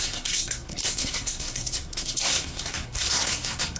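Foil wrapper of a Panini Donruss Optic football card pack being twisted and torn open by hand, crinkling and tearing in irregular bursts.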